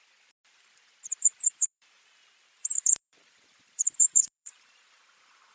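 Small songbird calls from around the bird feeder: three quick clusters of high, thin chirps of three or four pips each, over a faint woodland hiss.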